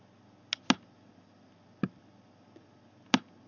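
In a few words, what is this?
computer mouse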